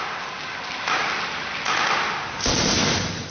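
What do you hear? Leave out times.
Gunfire.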